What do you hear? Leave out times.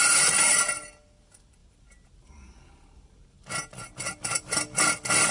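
Hand saw cutting through a rubber tire sidewall in quick back-and-forth strokes. The sawing comes in four bouts with short pauses between them.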